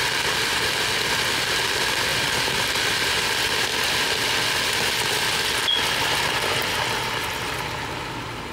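Kale and vegetables sizzling in hot coconut oil in a pan just after a little water is added, a steady hiss that fades over the last couple of seconds. A short high chirp about five and a half seconds in.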